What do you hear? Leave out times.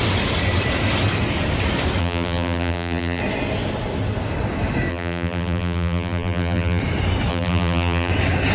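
Double-stack intermodal freight train rolling steadily past at trackside: a continuous loud rumble of steel wheels on rail.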